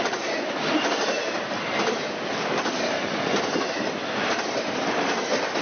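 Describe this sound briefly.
Double-stack container train rolling past close by: a steady rush of steel wheels on rail, with a regular clicking of wheels over the rail.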